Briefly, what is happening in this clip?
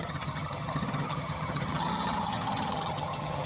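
Single-cylinder two-stroke trials motorcycle engine running at a steady idle, with a few brief rises in its note.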